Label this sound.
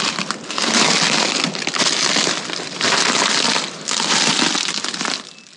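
footsteps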